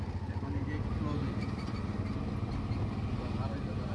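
Small engine of a three-wheeled CNG auto-rickshaw running steadily, heard from inside its cab.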